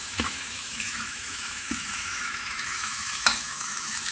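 Chicken pieces with onion and tomato sizzling in a hot frying pan as a wooden spoon stirs them, with three knocks of the spoon against the pan, the last the loudest.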